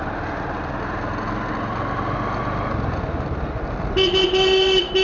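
Motorcycle running at low speed with a steady engine and road rumble. About four seconds in, a horn honks loudly for over a second, briefly broken near the end.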